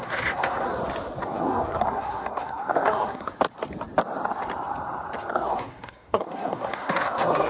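Skateboard wheels rolling over a smooth concrete bowl: a steady rolling rush with sharp clacks and knocks from the board along the way. Near the end a person lets out a long yell that rises and then falls.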